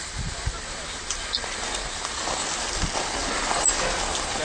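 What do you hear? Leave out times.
Indistinct voices of people on a ski slope over a steady outdoor hiss.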